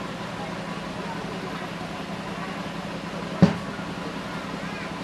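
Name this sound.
motor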